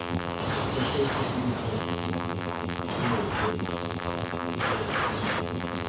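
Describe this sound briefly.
Insects droning steadily at a high pitch.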